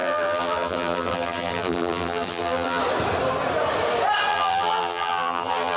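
Several people talking and calling out over one another in a large, echoing sports hall.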